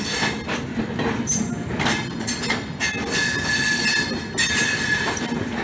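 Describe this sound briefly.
Indian passenger trains running side by side on parallel tracks, heard from an open coach door: a steady rumble of wheels on the rails, with irregular clacks over rail joints and a thin wheel squeal that comes and goes.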